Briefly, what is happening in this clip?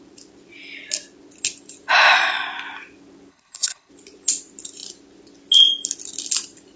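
Hard-boiled egg being peeled by hand.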